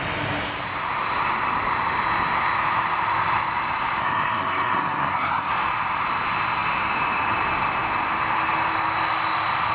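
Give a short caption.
Jet engine noise from a KLM Boeing 747-400's four General Electric CF6-80C2 turbofans at taxi thrust: a steady whine over a rushing roar.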